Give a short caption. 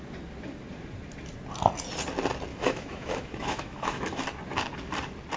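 Close-up crunching of frozen ice being bitten and chewed: rapid sharp cracks and crunches, from coloured ice blocks and ice balls frozen with basil seeds.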